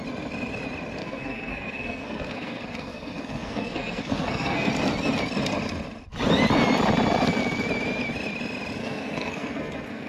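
1/10-scale vintage Tamiya monster truck with an 18-turn Speedworks 350 brushed electric motor, running over gravel: a steady high motor-and-gear whine over the noise of tyres on loose stones. A little past halfway the sound cuts out for a moment, then the whine rises again as the truck accelerates.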